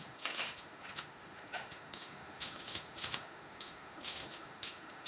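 Metal peso coins clinking as they are picked off a pile and stacked by hand while being counted: quick, irregular clinks, a few each second.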